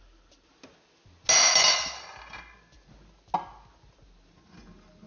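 Metal frying pans being handled and set down on a countertop. About a second in there is a loud ringing clank, double-struck, that fades over about a second. A lighter knock follows about two seconds later.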